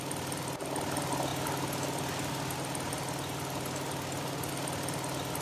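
Light single-engine propeller aircraft in flight, its engine giving a steady, even drone.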